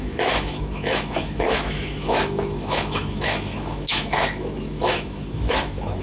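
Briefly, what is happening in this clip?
Close mouth sounds of someone chewing a mouthful of khanom jeen rice noodles.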